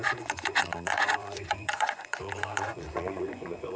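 Indistinct talking close to the microphone, with a rapid run of sharp clicks and knocks over the first three seconds as the camera is swung about and handled.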